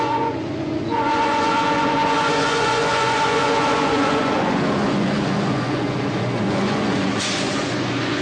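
Air horn of a D&RGW diesel freight locomotive sounding a chord in two blasts, the second held until about halfway, then the locomotives' engines and wheels rumbling past close by, with a short sharp hiss near the end.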